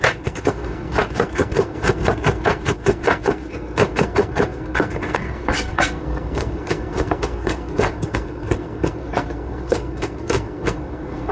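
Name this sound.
knife chopping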